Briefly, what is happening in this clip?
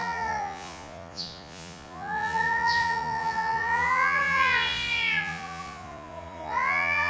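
Two cats caterwauling at each other in a standoff. There are four long, drawn-out yowls that rise and fall in pitch, and two voices overlap in the third. This is the warning yowl of cats squaring up to fight.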